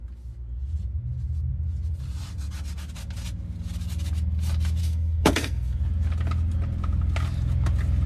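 Paper envelope being slit open with a utility knife and its contents handled, a scratchy rubbing and rustling of paper, with one sharp click a little past halfway. A low rumble builds toward the end.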